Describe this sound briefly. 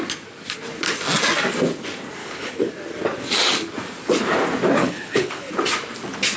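Indistinct talking in a room, with a few light knocks and clicks.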